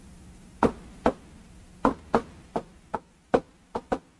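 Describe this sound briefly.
About a dozen faint, irregular clicks and taps of a stylus pen on a tablet screen during writing.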